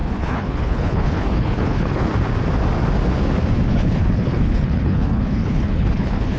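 Steady, loud wind buffeting on the microphone of a camera riding on a moving motorcycle, with the motorcycle's running and road noise blended underneath.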